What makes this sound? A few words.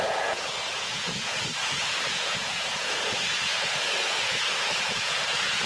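steam locomotive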